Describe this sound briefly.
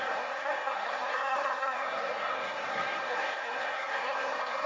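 Intermodal container freight train approaching and passing close by.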